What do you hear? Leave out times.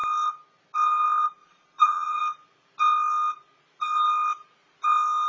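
Delivery van's reversing alarm beeping while the van backs up.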